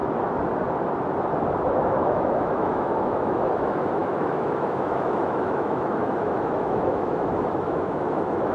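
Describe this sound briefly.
A steady, even rushing noise, dull rather than hissy, with no separate events or changes.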